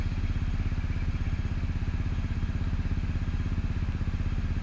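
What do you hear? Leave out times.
Yamaha Cygnus scooter's single-cylinder engine idling steadily while stopped at a light, with no revving.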